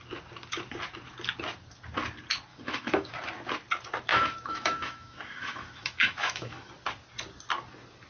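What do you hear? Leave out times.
Wooden chopsticks clicking against ceramic rice bowls and plates in many short, irregular taps, with chewing of sauced fried chicken and rice.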